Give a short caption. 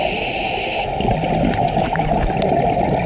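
Scuba diver's breathing through a regulator, heard underwater.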